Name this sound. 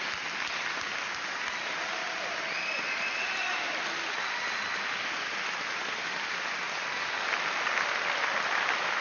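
applause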